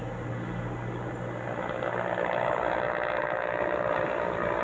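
Distant helicopter flying over, its rotor and engine a steady hum that grows louder about two seconds in.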